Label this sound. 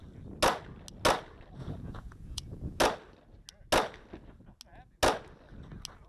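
pistol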